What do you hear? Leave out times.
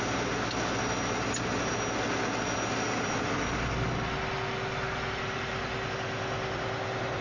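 Combine harvester's engine and threshing machinery running steadily.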